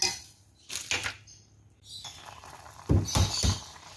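A utensil clicking and scraping against a cooking pot as noodles are stirred, with three dull knocks a little after two and a half seconds in.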